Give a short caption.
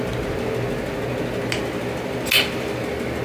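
Kubey Ruckus liner-lock folding knife being worked by hand.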